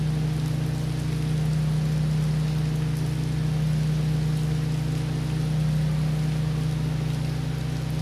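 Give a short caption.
Heavy rain pelting a sheet of standing floodwater, a steady hiss of drops splashing on the surface, with a steady low hum underneath.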